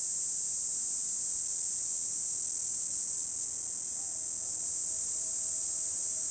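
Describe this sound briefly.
Orange cicada singing: one continuous, high-pitched, unbroken buzz that holds steady throughout.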